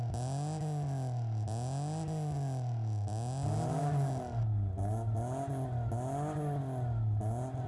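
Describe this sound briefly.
A 2016 Toyota Wigo's 1.0-litre three-cylinder engine being revved over and over through an aftermarket catback exhaust.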